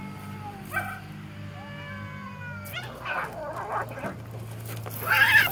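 Two cats in a standoff, yowling with long rising and falling calls. About three seconds in they break into a fight with harsh screeching and hissing, loudest near the end, and then a spray of water splashes over them.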